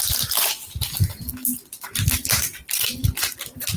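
Irregular crinkling and rustling with sharp clicks from hands handling trading cards and their plastic wrapping or sleeves.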